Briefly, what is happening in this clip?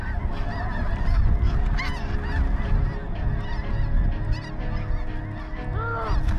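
A large flock of snow geese calls overhead in a dense, continuous clamour of honking.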